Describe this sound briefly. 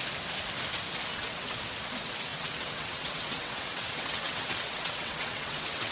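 Hailstorm: hailstones and heavy rain pelting the ground in a dense, steady patter.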